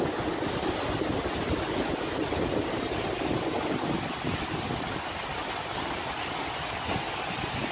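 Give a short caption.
Waterfall and cascades rushing steadily over rock ledges, a constant roar of falling water, with wind buffeting the phone microphone.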